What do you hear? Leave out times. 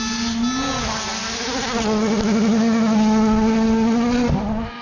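Rally cars at speed on a gravel stage: engines at high revs, the pitch climbing and dropping sharply as the drivers shift and lift, with gravel spraying off the tyres.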